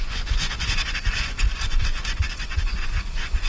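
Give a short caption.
Wind buffeting the microphone of a camera mounted on the handlebars of a moving Brompton folding bicycle, with a rumble throughout. A hiss of riding and road noise swells and fades several times.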